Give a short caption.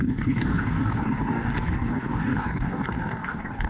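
Scuba regulator breathing heard underwater.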